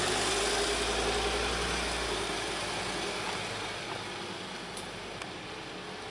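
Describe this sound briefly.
Car engine and road noise from a white Volkswagen Touareg SUV moving off along a street.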